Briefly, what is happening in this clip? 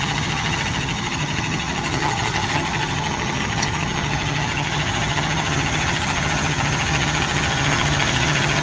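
Kubota L1801 tractor's diesel engine running steadily as it drives.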